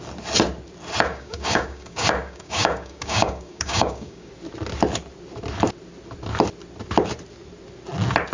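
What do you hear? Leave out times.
Rectangular vegetable cleaver chopping green onion and onion on a wooden cutting board.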